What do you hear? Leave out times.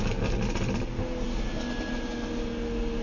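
2020 Toyota Supra (downpipe and Botti E50 tune), heard from inside the cabin, accelerating hard on a pull.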